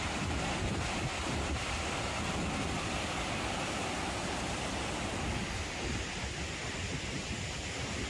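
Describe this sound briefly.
Muddy floodwater cascading down a rock waterfall in a gorge: a steady rushing noise with gusts of wind on the microphone.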